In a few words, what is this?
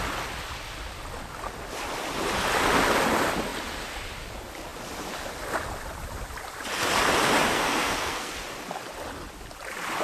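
sea waves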